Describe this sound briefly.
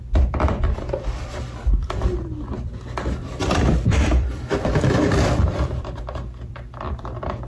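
Fingers and fingernails picking and scratching at tape stuck on a part, working it loose, with irregular light scratches and small handling clicks.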